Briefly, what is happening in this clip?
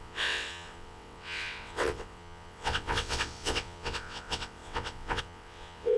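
Buttons and handset of a push-button desk telephone clicking in a quick, uneven run as a number is keyed in.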